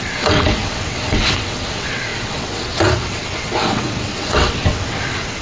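Whiteboard duster being wiped across a whiteboard: faint rubbing with three sharp knocks and a few lighter ticks.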